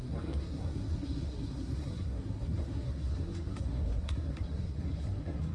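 Steady low rumble with a constant hum, and a few light metallic clicks of hand tools on a car's front shock absorber strut in the middle.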